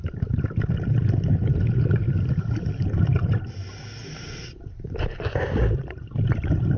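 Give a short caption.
Scuba diver breathing through a regulator underwater, heard through the camera housing.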